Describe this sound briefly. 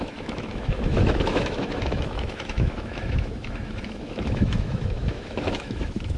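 Electric mountain bike riding down a rough trail: wind buffeting the microphone, with the bike rattling and knocking over bumps all the way through.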